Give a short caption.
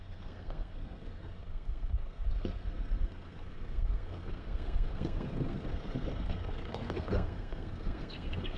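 A four-wheel drive crawling down a steep rocky track, its engine running low and steady, with its tyres crunching and knocking over loose stones.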